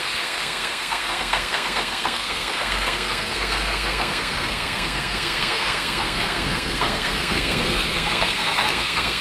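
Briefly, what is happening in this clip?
Heavy rain pouring steadily in a thunderstorm, with dense pattering and splashing on wet ground and surfaces.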